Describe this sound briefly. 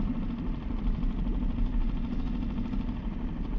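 Small boat motor on the canoe's stern running steadily at trolling speed, a continuous low hum.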